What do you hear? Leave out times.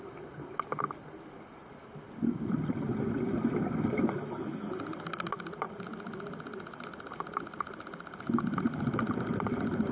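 Scuba diver breathing through a regulator underwater: a short hiss of inhalation.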